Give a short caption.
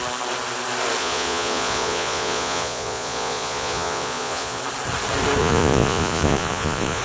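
Yuneec Q500 quadcopter's four rotors humming with a steady pitch as it hovers and flies overhead.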